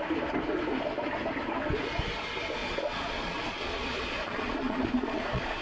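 Steady, loud rushing noise with a water-like character.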